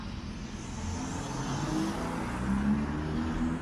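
Road traffic on a city street: a motor vehicle's engine running close by over a steady low rumble, growing louder from about a second in and loudest near the end.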